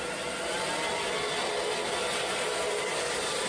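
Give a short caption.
Handheld hair dryer blowing steadily on the customer's hair.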